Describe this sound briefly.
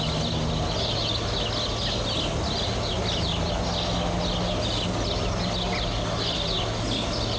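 Outdoor ambience of many small birds chirping and singing all the way through, over a steady low hum.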